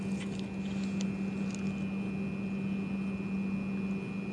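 A steady mechanical hum with a thin high-pitched whine over it. A few faint light clicks come in the first two seconds.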